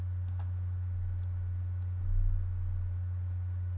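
A steady low hum runs throughout. Over it come a few faint computer mouse clicks, about half a second and one and a half seconds in, and a brief low thump about two and a half seconds in.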